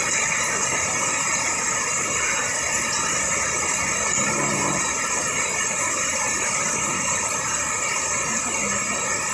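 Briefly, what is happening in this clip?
Heavy rain pouring down steadily, a dense even hiss that slowly gets a little quieter.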